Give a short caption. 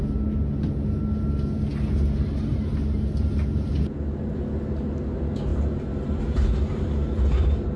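Solaris Urbino 18.75 electric hydrogen fuel-cell bus humming steadily, with several steady tones and a faint, slowly rising whine.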